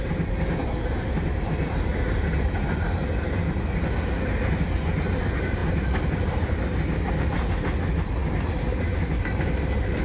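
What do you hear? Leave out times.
Open-top hopper cars of a manifest freight train rolling past close by: a steady, loud rumble of steel wheels on the rails that holds even throughout.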